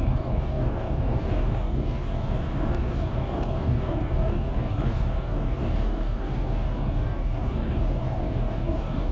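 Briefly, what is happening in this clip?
Car driving at road speed, heard from inside the cabin: a steady rumble of tyre and engine noise with a faint constant hum.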